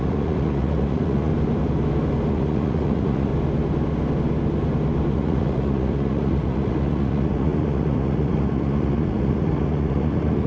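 Steady aircraft engine drone heard from inside the aircraft in flight, an unchanging low hum with a wash of noise over it.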